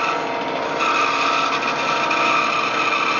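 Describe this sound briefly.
Woodworking bandsaw running and cutting through a thick wooden block along a curved line, a steady machine whine mixed with the rasp of the blade in the wood. The cutting noise dips briefly a few times.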